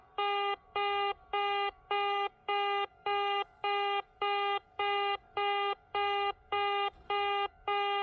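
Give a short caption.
Kintetsu in-station level crossing warning sounding its distinctive buzzy 'be-be' tone.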